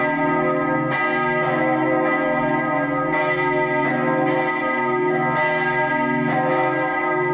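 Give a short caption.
Church bells swinging and ringing, heard close up inside the belfry.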